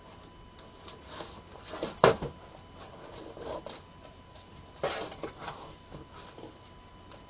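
Hands handling a small cardboard card box, sliding its paper band off and working the box open, with light rubbing and scraping. There is a sharp tap or click a little under two and a half seconds in, the loudest moment, and another run of scraping about five seconds in.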